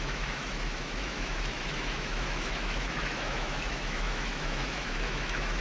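Steady rushing water, an even hiss with a low hum underneath, as in the waterworks pump house where the scene is set.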